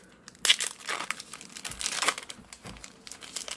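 Foil trading-card pack wrapper crinkling in irregular bursts as it is torn open by hand and the cards are pulled out, with a couple of soft bumps.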